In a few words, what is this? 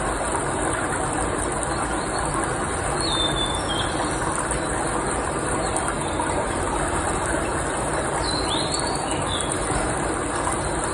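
insects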